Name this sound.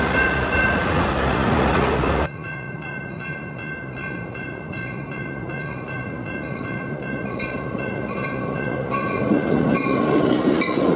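passenger train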